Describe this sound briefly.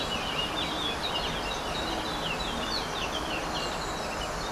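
Many small birds chirping continuously over a steady background hiss.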